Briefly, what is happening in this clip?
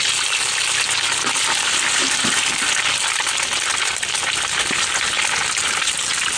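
Egg frying in hot oil with chopped garlic and spring onion in a wok, a dense crackling sizzle, stirred with a wooden spatula.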